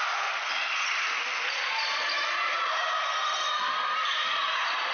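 A basketball being dribbled on a hardwood gym floor during play, with shouting and chatter from players and onlookers, all echoing in a large gymnasium.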